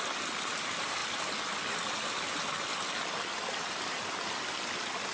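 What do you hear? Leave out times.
Water from a pondless waterfall splashing and rushing over boulders and stone channels: a steady hiss of falling water that steps louder and softer several times.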